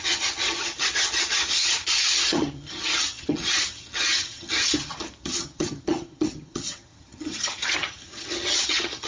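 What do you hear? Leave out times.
Sandpaper rubbing down the edge of watercolor paper mounted on a wooden cradled board, in quick repeated hand strokes that smooth off squeezed-out gesso and rough paper edges.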